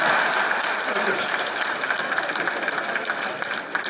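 A crowd applauding, a dense patter of clapping that is loudest at the start and eases a little.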